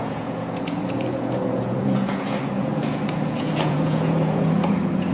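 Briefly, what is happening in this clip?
Small screwdriver turning a screw into the metal body of a Mitutoyo 7003 gauge stand: light metallic ticks and scrapes.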